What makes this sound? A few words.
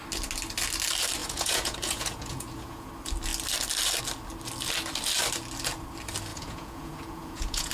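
card pack wrapper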